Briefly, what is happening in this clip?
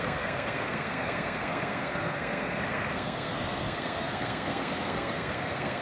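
Waterfall pouring down a rocky cleft into a pool, a steady rushing of falling water.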